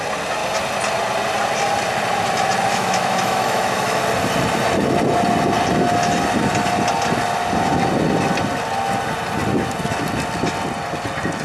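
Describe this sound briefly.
Fendt 720 Vario tractor running under load while pulling a Kverneland four-furrow reversible plough with furrow press, a steady whine held over the engine.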